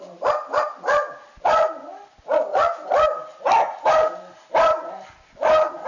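Small dog barking over and over, short loud barks mostly in quick pairs, about two a second.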